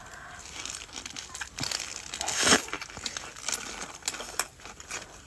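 Paper burger wrapper crinkling as a double cheeseburger is held and bitten into, with close-up chewing; the loudest rustle comes just before the middle.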